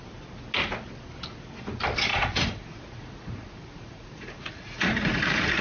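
Sliding wardrobe door on an IKEA Pax frame being fitted into its track: a sharp click about a second in, a few knocks around two seconds, then a sudden knock and the door panel running along its track near the end.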